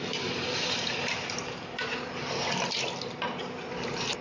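Wooden spoon stirring mutton in masala and freshly added water in a pressure cooker: liquid sloshing, with a few light clicks of the spoon against the pot.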